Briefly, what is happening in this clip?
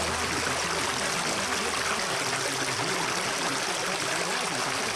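Steady rushing water sound like a flowing stream, unbroken throughout.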